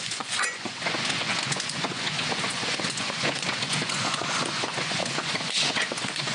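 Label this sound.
campfire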